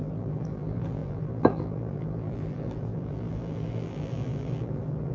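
A metal spoon clinks once against a ceramic soup bowl about one and a half seconds in, with a short ring, over a steady low room hum.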